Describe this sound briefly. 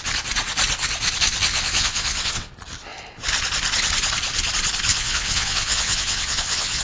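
Emery cloth rubbing rapidly back and forth around a Bell & Gossett 1510 pump's steel shaft, buffing off old Loctite so the new shaft sleeve will bond.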